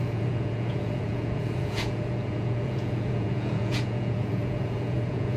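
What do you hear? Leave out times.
A steady low hum fills the room.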